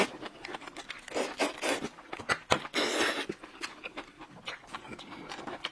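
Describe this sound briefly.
Close-miked eating sounds.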